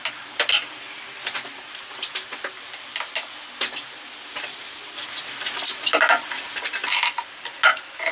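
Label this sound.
cordless drill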